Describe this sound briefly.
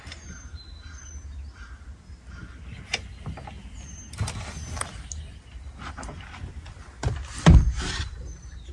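Small birds chirping outdoors in short, repeated high calls.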